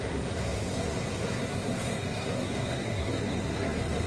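Steady low rumble of a railway train at a station, with a few faint clicks about two seconds in.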